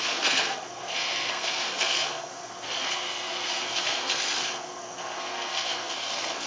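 A 1-inch gouge cutting a spinning wooden spindle on a Shopsmith lathe, roughing away excess stock: a hissing, scraping shear of wood chips that swells and fades about once a second as the tool moves along the work.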